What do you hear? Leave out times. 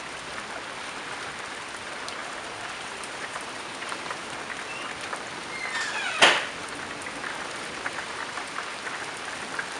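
Steady rain falling during a thunderstorm.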